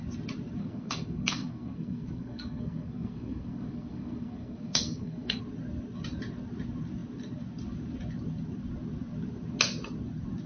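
Toy doll-furniture parts clicking and knocking as they are fitted together: about six sharp clicks, some in close pairs, over a steady low hum.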